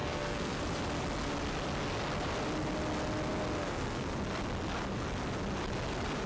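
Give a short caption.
Wind rushing over the wing-mounted camera of an electric RC plane in flight, with the faint steady hum of its brushless motor and propeller underneath.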